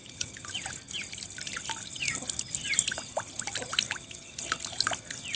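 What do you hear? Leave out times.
Water trickling and dripping, a dense, continuous patter of small drops and short bubbly plinks.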